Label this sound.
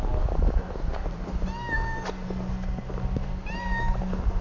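animal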